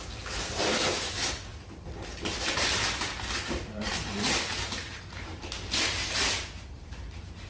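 Wrapping paper tearing and rustling as a gift is unwrapped by hand, in several loud bursts.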